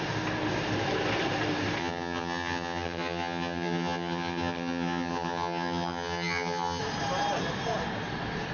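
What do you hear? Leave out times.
Cabin noise of a JR West 221 series electric train slowing for a station stop: steady wheel-on-rail running noise under a drive whine that falls slowly in pitch as the train decelerates.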